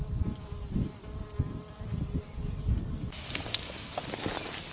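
A flying insect buzzing steadily over a low, gusty rumble. About three seconds in, the sound switches abruptly to a wood fire crackling under a hiss, with steaks cooking on a stone slab over it.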